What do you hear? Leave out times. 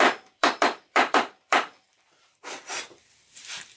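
Claw hammer striking a steel nut into a hole in a wooden workbench leg.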